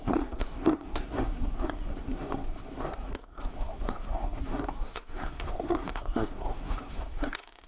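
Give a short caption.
Close-miked biting and chewing of a lump of baked Chinese loess clay: dense, crisp crunches and crackles as chunks break off and are ground between the teeth.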